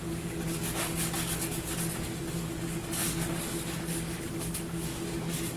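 Paintbrush rubbing acrylic paint onto a stretched canvas in short strokes, over a low steady hum.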